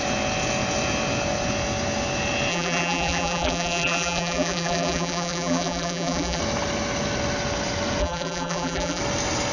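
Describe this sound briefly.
Radio-controlled scale model of the Zlin Z-50 aerobatic plane flying overhead, its motor and propeller droning.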